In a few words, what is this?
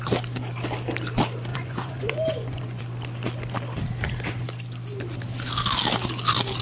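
noodle snack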